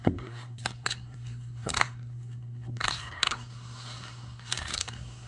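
Small flat jigsaw puzzle pieces and their tray clicking and knocking as they are handled, shuffled and set down, a scattering of sharp clicks with the sharpest just after the start. A steady low hum runs underneath.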